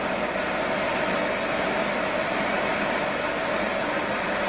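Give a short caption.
Steady hubbub of a dense crowd, many voices talking at once and blending into an even din.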